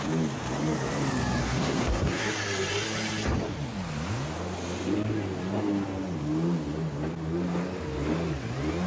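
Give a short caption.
Stand-up jet ski engine running hard, its pitch rising and falling as the rider throttles on and off through turns.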